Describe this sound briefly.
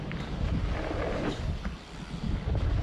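Wind buffeting a helmet-mounted camera as a mountain bike rolls fast down a dirt trail, with tyre rumble and the knocks and rattles of the bike over bumps and jumps.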